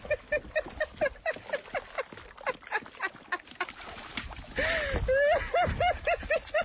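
A dog yipping and whining excitedly in quick, short, high-pitched cries, about three a second, each rising and falling in pitch. A brief rush of noise breaks in about four and a half seconds in.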